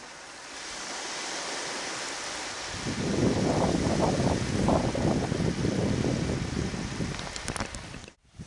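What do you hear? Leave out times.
Shallow water trickling and running over a rocky tidal shelf, with wind gusting on the microphone.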